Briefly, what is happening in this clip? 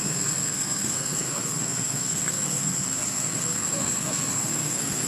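Insect chorus in the trees.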